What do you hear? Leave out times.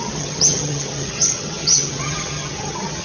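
Short, sharp, high bird chirps, about five at uneven intervals, each a quick downward sweep, over a low steady hum.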